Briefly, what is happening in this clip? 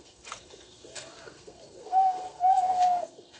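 Pigeons cooing in repeated low phrases while small birds chirp, with sharp clicks of hedge shears snipping conifer branches.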